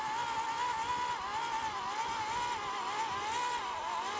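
Battery-powered AEG post hole borer (earth auger) drilling into soil under load, its motor whine wavering and dipping in pitch as the auger bites. It is being pushed deep in one go and keeps running without cutting out.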